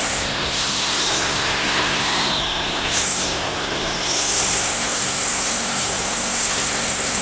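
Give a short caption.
Waterfall pouring into its plunge pool.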